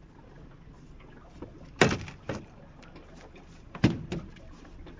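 Two sharp knocks with a short ring, about two seconds apart, as a boat hook and crab-pot line are worked against the metal bow of a small boat while the pot's line is hooked and hauled in by hand. A smaller knock follows just after the first.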